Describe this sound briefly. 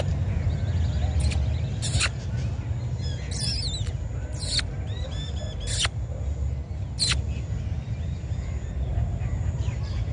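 Outdoor ambience with a steady low rumble.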